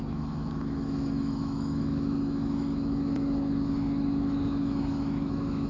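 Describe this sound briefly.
A vehicle engine running steadily at a constant pitch, slowly getting louder.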